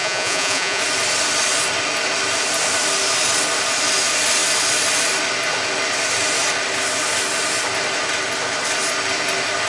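Wood lathe running with a sanding sponge pressed against the spinning wood: a steady hiss of abrasive on wood that swells and eases, over the lathe motor's hum.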